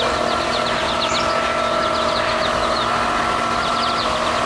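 Small electric motor of a cheap toy R/C boat whining steadily as it drives across the water. Birds chirp over it in several quick bursts.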